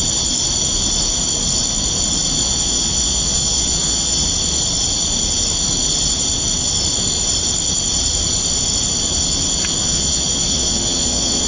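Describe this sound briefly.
Insects trilling in a steady, high-pitched chorus that never lets up.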